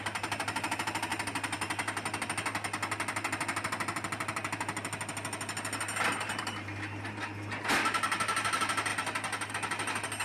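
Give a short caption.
Hydraulic rock breaker on a Tata Hitachi excavator hammering rock in a rapid, continuous rattle of blows, stopping briefly a few times. The excavator's engine hums steadily underneath.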